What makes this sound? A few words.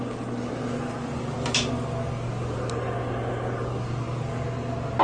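faucet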